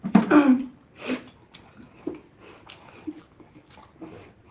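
Close-up eating sounds of rice and greens eaten by hand: chewing, soft squishes and scattered small clicks. A short voiced exclamation comes about half a second in, and a fainter vocal sound follows a moment later.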